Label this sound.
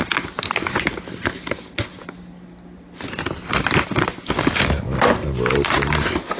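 plastic bag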